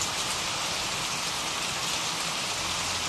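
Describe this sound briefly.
Recorded steady rain: an even hiss of falling rain with scattered distinct drops, holding at one level throughout.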